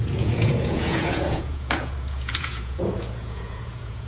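Pen drawing a line on paper along a metal ruler: a faint scratching for about the first second and a half, followed by a few light clicks as the pen comes away.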